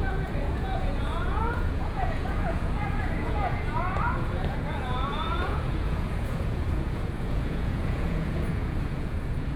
Jianguo Rd., Jungli City, Taoyuan County - Selling sound
Selling sound, Traffic noise, Sony PCM D50 + Soundman OKM II
Zhongli City, Taoyuan County, Taiwan, 16 September 2013, 15:30